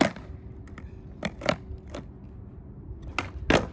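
Skateboard on concrete: sharp clacks of the board hitting the ground, coming in pairs about a quarter second apart three times, the loudest about a third of half a second in, over the low rumble of the wheels rolling.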